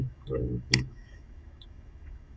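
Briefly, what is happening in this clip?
Computer mouse clicking: about six sharp single clicks at irregular intervals, with a few fainter ticks between them.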